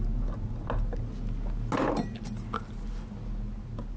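A few small, sharp metallic clicks and clinks from steel tweezers working the setting parts of a vintage Seiko 62MAS watch movement in its movement holder. The loudest clink, with a brief ring, comes about two seconds in.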